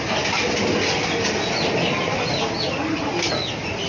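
Pigeons cooing softly, with a few short higher chirps and light clicks.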